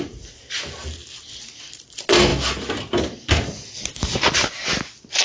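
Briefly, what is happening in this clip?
Handling noise from a camera being carried around a kitchen: irregular rustling, clicks and knocks.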